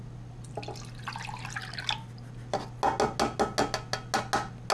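Skim milk poured from a plastic measuring cup into a saucepan. A soft pour comes about half a second in, then near the end a quick run of sharp liquid plinks, about six a second.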